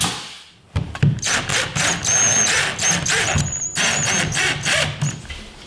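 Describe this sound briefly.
Pneumatic nail gun firing nails through MDF beadboard into the wall: a few separate sharp shots.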